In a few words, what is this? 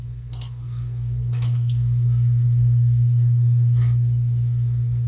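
hum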